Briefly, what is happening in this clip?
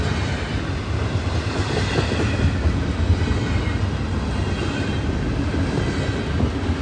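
CN double-stack intermodal freight cars rolling past at track speed: a steady, heavy rumble with occasional sharper knocks from the wheels.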